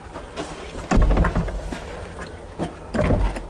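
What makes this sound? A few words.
door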